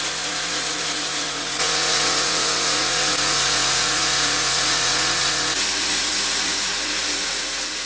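Bench grinder running with a steady motor hum and a hiss as its wire brush and buffing wheels clean and polish small metal furniture handles. The sound shifts abruptly twice and fades near the end.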